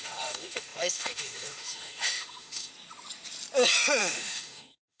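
Sharp cuts of a large blade chopping green chillies on a wooden board, with voices and poultry calling in the background; the loudest sound is a call about four seconds in.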